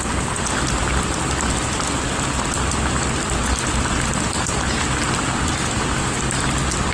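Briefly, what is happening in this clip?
Thick red-lentil dal simmering in a metal pot.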